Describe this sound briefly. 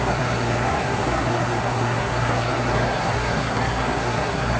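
New York City subway train standing in a station with its doors open, giving off a steady low hum. A few knocks and clunks sound over it.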